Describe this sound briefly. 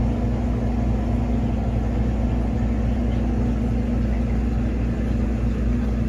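Steady electrical hum of reef aquarium pumps with water circulating in the tank.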